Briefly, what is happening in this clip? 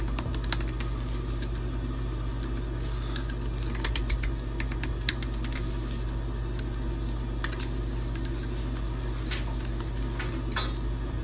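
Scattered light metallic clinks and handling noises from copper pipe fittings and hand tools as they are wiped with a shop cloth, over a steady low hum.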